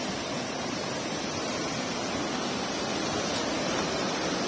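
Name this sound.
ocean waves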